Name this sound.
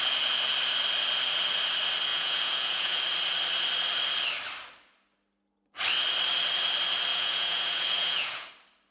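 water pump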